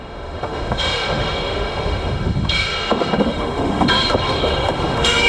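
Steam locomotive approaching and running over the track: its chime whistle blows four times, the first blast the longest, over a rumble and rhythmic wheel clatter on the rails that grow steadily louder as it nears.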